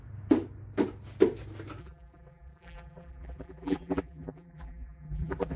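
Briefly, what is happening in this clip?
Chrysler PT Cruiser four-cylinder engine idling with a steady low hum. Over it come several sharp plastic knocks and clicks as the air filter is set in place and the airbox lid is fitted back on.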